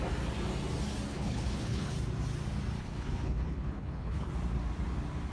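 Steady low rumble with hiss: outdoor background noise in a truck lot.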